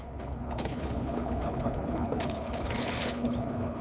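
Crumbled sausage and smoked vegetables scraped with metal tongs off a foil-lined sheet pan and sliding into a disposable aluminum foil pan: a rustling scrape with a few light clicks of metal on foil, busiest in the second half, over a steady low hum.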